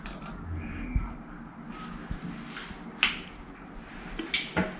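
Scattered small clicks and taps of a metal screw being handled and pushed by hand through a chrome wall plate against tile.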